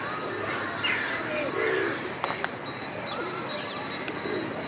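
Feral rock pigeons giving low, repeated courtship coos, the bow-coo of displaying males, with higher chirps of other birds throughout and a couple of sharp clicks about two and a half and four and a half seconds in.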